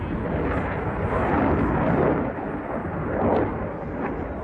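Loud jet noise from a Dassault Rafale's two M88 turbofan engines flying overhead, a continuous rumble that swells twice, about two seconds in and again about three and a half seconds in.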